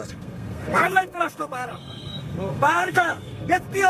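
A man speaking loudly in two bursts, about a second in and about three seconds in, over a low, steady rumble of street traffic.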